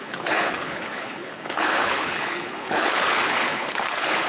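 Large stadium crowd clapping and cheering in surges about once a second, growing louder toward the end.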